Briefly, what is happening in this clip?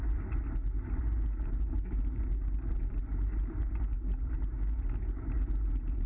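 Steady wind buffeting on the microphone with the low, even noise of a dog scooter's wheels rolling over a gravel road.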